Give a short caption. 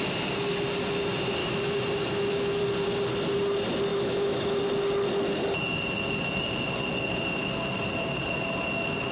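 F-22 Raptor's Pratt & Whitney F119 turbofan jet engines running, a loud rushing noise with steady high-pitched turbine whine.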